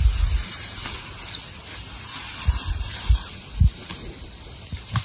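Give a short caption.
Crickets chirring as one steady high trill, with scattered low rustles and thumps.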